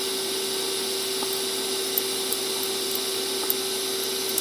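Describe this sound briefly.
DC TIG welding arc on a titanium-to-stainless-steel butt joint.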